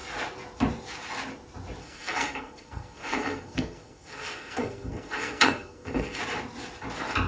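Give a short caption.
Hot steel vent cap being worked loose on a steel-drum smoker's lid: a string of short, irregular metal scrapes and light knocks.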